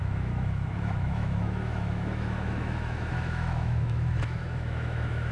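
Motorcycle engine running steadily at low speed while riding over a dirt track, heard from on the bike. A single short click about four seconds in.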